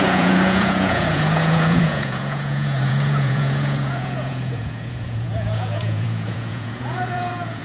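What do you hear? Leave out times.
Nissan Patrol GR Y60 off-roader's engine working hard as it drives past over loose ground.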